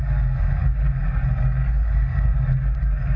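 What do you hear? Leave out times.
Sand rail's engine running steadily as the buggy is driven along, a continuous even drone with no pauses or changes in pace.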